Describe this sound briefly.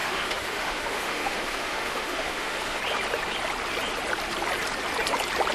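Water in a home aquarium trickling and splashing steadily, with faint scattered ticks.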